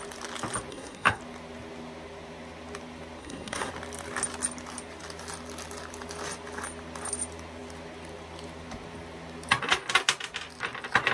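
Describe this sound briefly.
Lift-kit parts being rummaged and handled in their box: scattered clicks and knocks.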